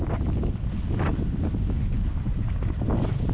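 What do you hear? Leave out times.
Wind buffeting the microphone of a camera on a skier moving down a groomed run, a steady heavy rumble. Skis swish and scrape on the snow now and then through the turns.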